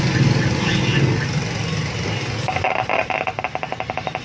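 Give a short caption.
Loudspeaker crackling from a repaired booster amplifier as its speaker lead is handled.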